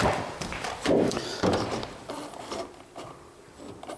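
A few soft knocks and taps, the loudest right at the start, over quiet room tone.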